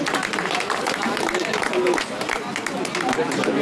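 A small crowd applauding: many handclaps, with voices talking over them.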